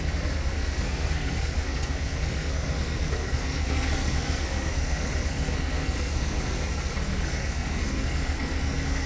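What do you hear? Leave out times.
Diesel engines running steadily as a low drone, with the Hitachi EX150LC excavator's engine and hydraulics working while it climbs onto a lowboy trailer. A few clanks from its steel tracks on the trailer.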